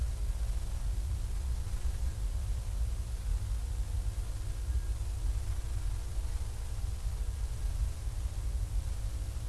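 Vibration of a small glass light-bulb-globe aquarium picked up by a laser vibrometer, with a red ramshorn snail grazing on its inside: a steady hiss over a loud, uneven low rumble, with no distinct bites standing out.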